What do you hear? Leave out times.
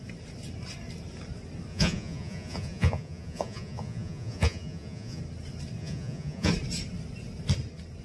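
A basketball thudding as it is bounced and shot, about seven sharp single impacts at uneven gaps.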